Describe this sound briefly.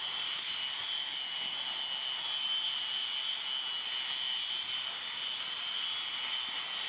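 English Electric Canberra's twin Rolls-Royce Avon turbojets running on the ground at close range: a loud, steady high-pitched whine over a rushing jet noise.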